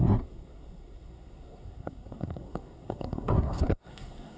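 Handling noise from a hand-held camera: a brief rustle, then a string of small clicks and knocks building to a louder scraping rustle that cuts off suddenly about four seconds in.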